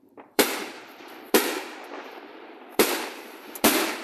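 Four loud firework bangs at uneven intervals, each followed by a rolling echo that dies away.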